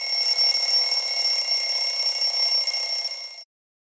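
Alarm clock ringing with a steady, high-pitched ring that cuts off suddenly about three and a half seconds in.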